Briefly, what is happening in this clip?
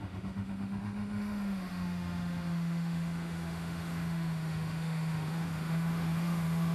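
Pulling tractors' engines running hard under full load as they drag the weight sled down the track, heard as a series of clips. The engine note holds steady within each clip and sits a little higher after the cuts.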